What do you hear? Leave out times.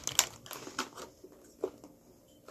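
Homemade playdough being handled together with a plastic food tub: a run of small crinkles and clicks, with a few sharp snaps among them, as the dough is worked and pressed into the tub.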